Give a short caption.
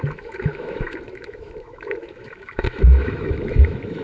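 Water heard from an underwater action camera: a muffled, steady churning of water and bubbles from swimmers kicking and stroking just overhead.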